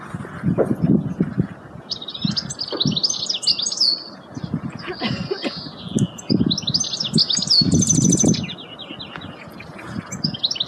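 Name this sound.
birds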